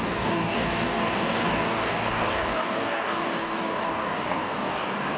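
Compact telescopic loader's engine running steadily, with a thin steady whine over it, as the machine carries a loaded pallet and lifts it into a truck.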